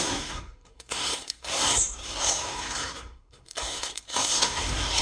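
Cordless drill driving a Ruko Ultimate Cut step drill bit through the wall of a square steel tube, with a grinding cut. It runs in several bursts of up to about two seconds with short stops between. The drill is too small for the job and labours.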